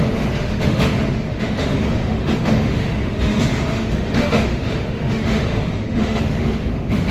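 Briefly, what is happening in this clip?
Train running over a steel truss rail bridge, heard from inside the coach: a steady heavy wheel rumble with repeated clacks of the wheels over the rails.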